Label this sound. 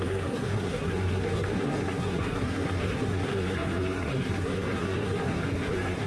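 boiling soup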